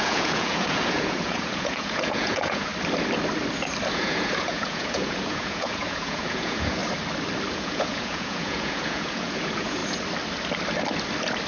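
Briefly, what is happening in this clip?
Shallow forest stream running steadily, with frequent short splashes and clicks as an Akita inu wades and steps about in the water.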